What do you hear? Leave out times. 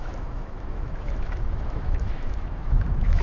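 Small waves lapping at a rocky lake shore.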